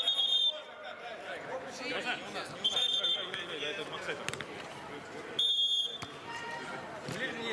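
A referee's whistle gives three short, steady blasts about three seconds apart, over players' shouting voices.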